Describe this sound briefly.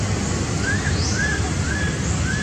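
Birds calling over a steady low background rumble.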